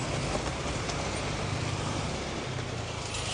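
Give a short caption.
Road traffic at a level crossing.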